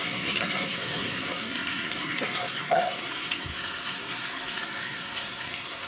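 Masala-coated beef sizzling and spitting as it fries in shallow hot sunflower oil in a pan, a steady hiss. About halfway through comes a single short knock with a brief ring.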